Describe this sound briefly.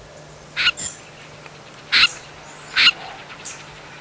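Water rail calling.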